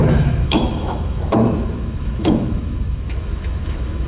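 Four sharp knocks about a second apart, then a few faint ticks, from fitting a bolt into a rear leaf-spring eye mount.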